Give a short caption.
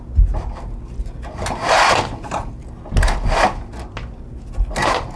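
Horizontal slatted window blinds being raised by pulling the lift cord, the slats rattling and rubbing as they stack up in a few pulls.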